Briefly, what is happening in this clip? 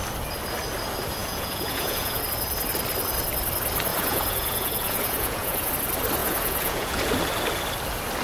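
Steady rush of flowing water, like a stream.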